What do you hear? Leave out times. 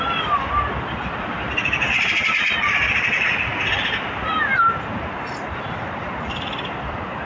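Animal calls over a faint outdoor background.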